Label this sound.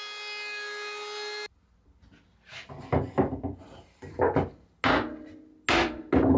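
power tools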